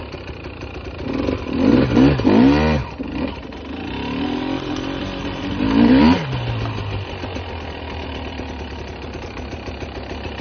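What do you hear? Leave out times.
KTM 300 XC two-stroke dirt bike engine picked up from its own handlebars while riding, its pitch rising and falling over and over as the throttle is opened and closed.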